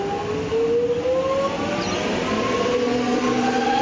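X'trapolis 100 electric multiple unit pulling away from the platform, its traction motors whining in several tones that rise steadily in pitch as it accelerates.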